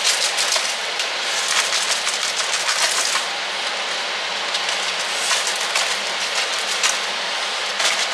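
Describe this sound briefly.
Frozen leaf spinach tipped into a hot frying pan of salmon in oat cream, sizzling and crackling.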